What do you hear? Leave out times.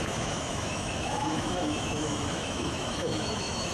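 Forest ambience: insects chirring steadily, with a pulsing high note that comes and goes, and a few faint short bird calls.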